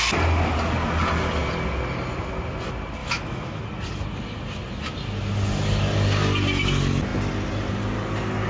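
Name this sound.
utility knife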